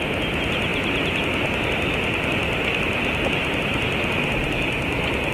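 Steady outdoor rushing noise of water spilling over a low dam spillway, with a low rumble; faint bird chirps about a second in.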